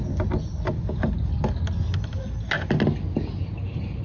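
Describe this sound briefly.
Sharp clicks and knocks from screwdriver work on a cassette deck's metal cabinet.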